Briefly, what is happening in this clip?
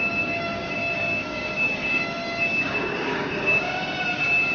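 Steady background hum with several constant high-pitched whining tones.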